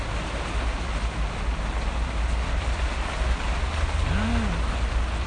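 Steady heavy rain with a deep rumble, picked up by a phone's microphone. About four seconds in, a short hum rises and falls in pitch.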